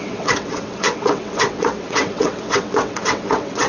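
A peeled banana being sliced on a mandoline slicer: each push across the blade gives a sharp scraping clack, in a steady rhythm of about two strokes a second.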